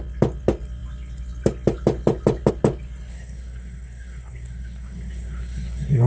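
Small metal parts of a gutted lock cylinder tapping and clicking as they are handled: the plug, its pins and a brass rod. There are three sharp taps, then a quick run of about eight more.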